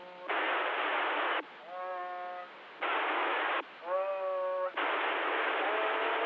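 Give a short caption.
Stryker CB radio's speaker alternating between three bursts of loud static hiss.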